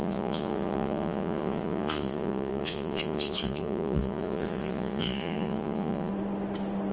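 Scattered metal clinks and knocks from handling a steel bench vise and setting a valve part in its jaws, with a cluster of sharp clinks a little before halfway. A steady low hum runs underneath.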